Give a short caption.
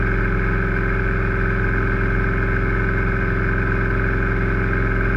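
Grumman AA-5A Cheetah's four-cylinder Lycoming O-320 engine and propeller running steadily at constant power during the climb-out after take-off, heard from inside the cabin. The pitch holds steady throughout.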